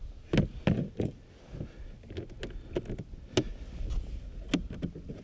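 Otter hard plastic rod case being shut, with a string of sharp plastic clicks and knocks as the lid is pressed down and its latches are snapped closed.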